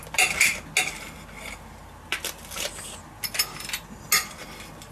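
Knife and fork cutting through a toasted sandwich on a plate: short scraping strokes of the blade through the crust and clinks of the cutlery against the plate, about half a dozen separate sounds.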